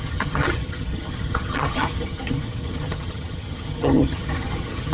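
Scattered light knocks and clicks with faint rustling, as the snow cab's metal frame tubes and fabric are handled and worked into the tractor's supports. The sharpest knocks come about one and a half seconds in and about three and a half seconds in, the second with a dull thud.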